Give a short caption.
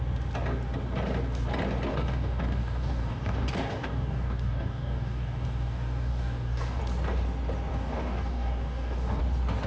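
Hitachi Zaxis 120 excavator's diesel engine running steadily.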